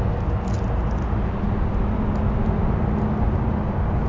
marienborn: gedenkstätte deutsche teilung - borderline: memorial of the german division
formerly border checkpoint helmstedt marienborn named "grenzübergangsstelle marienborn" (border crossing Marienborn) by the german democratic republic
borderline: may 9, 2011